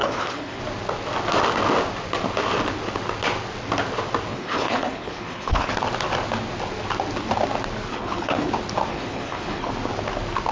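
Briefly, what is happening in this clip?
A dog chewing and tugging at a plush toy and its wrapping, making irregular crinkling and crackling with scattered sharp snaps.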